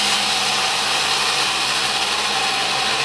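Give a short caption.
Milwaukee M18 FUEL cordless circular saw cutting through a thick cherry board.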